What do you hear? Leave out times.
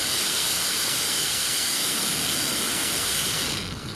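GTR flexwing microlight in cruise flight: its engine and propeller run steadily under loud rushing air from the open cockpit.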